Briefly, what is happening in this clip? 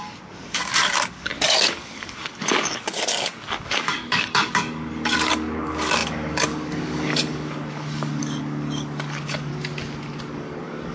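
Steel trowel knocking, tapping and scraping on bricks and mortar while laying a brick wall: sharp clicks and knocks in irregular bursts.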